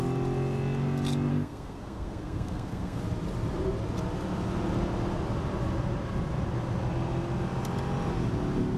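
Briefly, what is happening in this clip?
2010 Lexus IS-F's 5.0-litre V8 heard from inside the cabin on a fast track lap, revving up hard several times and falling back between.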